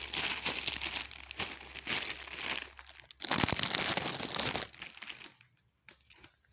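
Clear plastic packaging bag crinkling and rustling as a white high-neck top is pulled out of it by hand. The crinkling is loudest around three and a half seconds in and stops about five and a half seconds in, leaving a few faint clicks.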